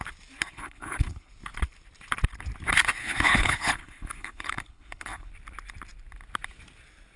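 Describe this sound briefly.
A skier's fall in snow.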